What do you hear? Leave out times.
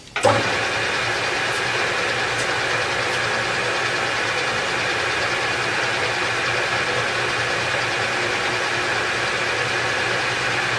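Harrison M300 engine lathe running under power. After a couple of short knocks.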